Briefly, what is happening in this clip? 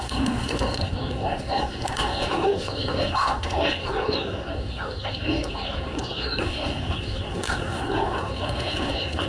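Spotted doves scuffling in a wire cage, with bursts of wing-flapping, sharp knocks now and then (the loudest late on), and repeated bird calls.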